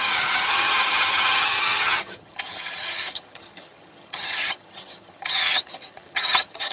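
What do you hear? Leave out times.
Cordless drill boring into film-faced plywood with a Forstner bit, the motor whining under load as the bit cuts.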